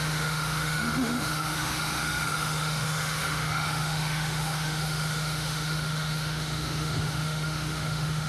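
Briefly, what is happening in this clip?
A steady low mechanical hum with an even hiss over it, like a motor running without pause.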